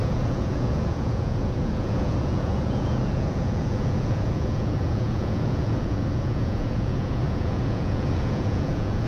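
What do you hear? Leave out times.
Steady rush of air around an unpowered Schweizer SGS 2-33 glider's cockpit in gliding flight, heavy and low with wind buffeting the microphone, and a faint steady whistle under it.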